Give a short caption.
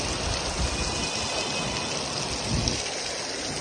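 Torrential rain pouring down in a severe thunderstorm, a dense steady hiss.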